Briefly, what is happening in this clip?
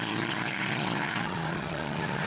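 Light propeller aircraft's engine running steadily in flight, with wind rush, picked up by a camera mounted by the landing-gear wheel.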